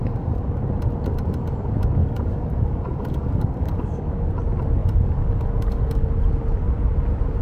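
City street background: a steady low rumble of traffic with a faint constant hum, and scattered light clicks throughout.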